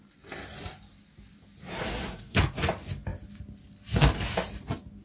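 A large kitchen knife slicing through raw carp fillet on a plastic cutting board: faint slicing strokes at first, then several sharp knocks of the blade on the board from about two seconds in.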